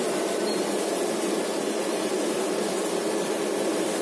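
Steady hiss of background room noise, with no distinct sounds.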